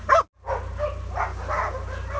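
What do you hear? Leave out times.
Hunting dogs barking rapidly and continuously as they bay a wild boar, over the steady low hum of a vehicle engine.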